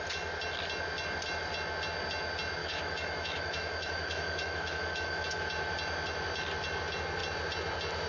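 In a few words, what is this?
crossing bell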